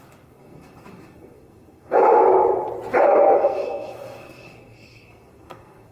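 A dog barking twice, about a second apart, each bark trailing off in a long echo through a large indoor riding arena.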